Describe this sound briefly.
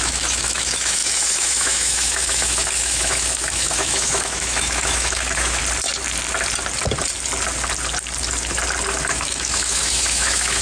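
Breaded chicken pieces frying in shallow hot oil: a steady sizzling hiss full of fine crackles.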